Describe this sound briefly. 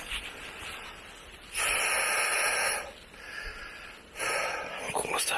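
A hiker's footsteps on a dirt forest path as he walks uphill, with his breathing.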